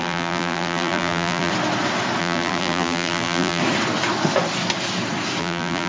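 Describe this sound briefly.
Hagfish and vegetables sizzling steadily as they are stir-fried in sauce in a frying pan, with a few sharp knocks of the ladle against the pan.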